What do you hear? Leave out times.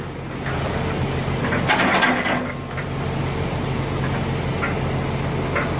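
Excavator bucket crushing and tearing apart a house's wooden framing and roof, with wood cracking and splintering over the steady hum of the excavator's diesel engine.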